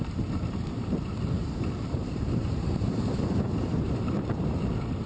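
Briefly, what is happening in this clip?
City street traffic heard from a moving bicycle.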